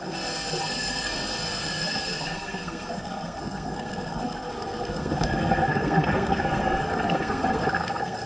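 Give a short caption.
Scuba diver breathing through a regulator, recorded underwater.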